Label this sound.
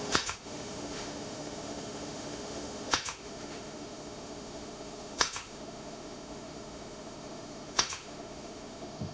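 nail gun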